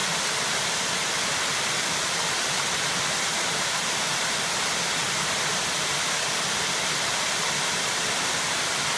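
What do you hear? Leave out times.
A low, wide waterfall pouring over stepped rock ledges into a pool: a steady, unbroken rush of falling water, bright and hissy with little low rumble.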